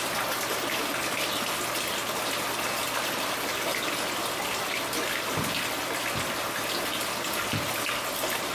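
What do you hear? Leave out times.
A steady rushing noise like running water, with scattered soft taps and knocks.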